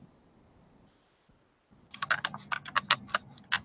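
A quick, uneven run of about a dozen computer keyboard keystrokes, starting about halfway in and lasting under two seconds.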